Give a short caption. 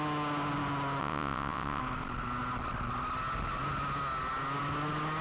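Racing kart engine heard onboard at full throttle, very loud.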